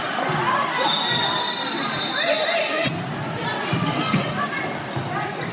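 Volleyball rally in an echoing gym: sharp smacks of hands on the ball, about three and four and a half seconds in, over players calling out and spectators talking. A short high shoe squeak on the court comes in about a second in.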